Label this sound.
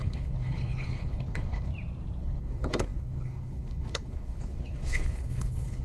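trolling motor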